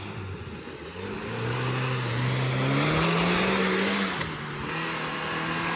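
Maruti Gypsy's engine revving under load on a steep off-road climb. The pitch climbs steadily for a few seconds, drops suddenly about four seconds in, then holds steady.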